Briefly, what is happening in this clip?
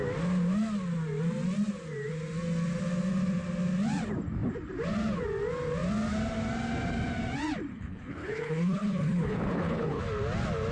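Brushless motors and propellers of an iFlight Nazgul Evoque F5 5-inch FPV quadcopter whining, the pitch constantly swooping up and down as the throttle is worked through freestyle moves.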